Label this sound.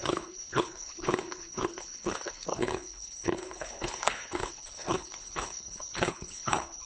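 ice crunching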